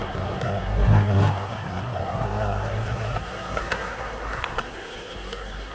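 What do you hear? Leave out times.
HO-scale model train running along its track.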